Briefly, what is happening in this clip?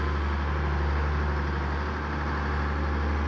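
Case IH 7140 Magnum tractor's diesel engine running steadily as it pulls a forage harvester along.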